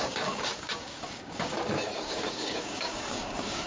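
Steel ladle clanking and scraping against an iron wok during stir-frying, in irregular sharp strikes, over the steady sizzle of the frying food and the hiss of the gas burner.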